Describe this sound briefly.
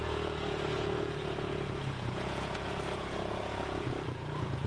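Small pit bike engine running hard as the bike is ridden on a dirt track, revving up and dropping back over and over with the throttle.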